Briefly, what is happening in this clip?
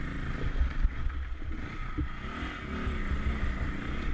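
KTM enduro motorcycle engine being ridden up a steep, rocky track, its revs rising and falling with the throttle, over the clatter of tyres on loose stones.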